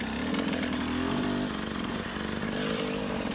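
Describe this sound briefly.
Enduro dirt bike engine revved over and over, its pitch climbing and dropping in quick repeated blips.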